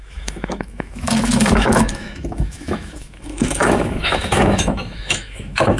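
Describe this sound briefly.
Steel lashing chain and a crane hook being handled on a wooden trailer floor: irregular clinks, clanks and knocks of chain links, with cloth rustling.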